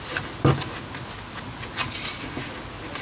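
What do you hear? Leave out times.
Pages of a Leuchtturm1917 sketchbook with heavy 180 g/m² paper being turned and handled: a run of soft paper swishes and rustles.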